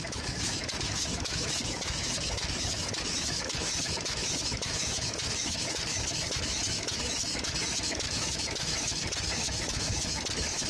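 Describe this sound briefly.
Vintage kerosene-fuelled stationary engines running together: a steady, rapid stream of exhaust beats.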